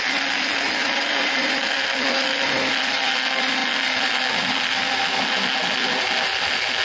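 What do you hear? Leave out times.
Electric angle grinder spinning a CD in place of a cutting disc, grinding into a piece of wood. The steady grinding noise jumps abruptly in level several times.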